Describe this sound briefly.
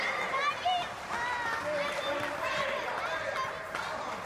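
Overlapping voices of spectators and players talking and calling out through a youth hockey game.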